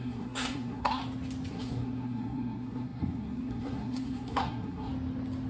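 A steady low electrical hum from the room, with a few brief faint clicks and taps.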